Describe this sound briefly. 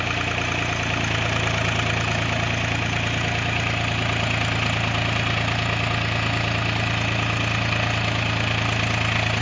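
Swaraj 834 XM tractor's three-cylinder diesel engine running at a steady speed.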